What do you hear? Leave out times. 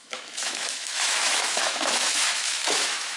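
Plastic shopping bag crinkling and rustling as it is handled and dug through.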